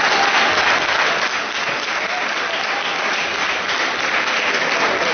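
Spectators applauding, with dense, steady clapping.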